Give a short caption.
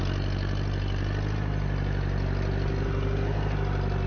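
1956 Case 300 tractor engine running steadily, pulling a moldboard plow.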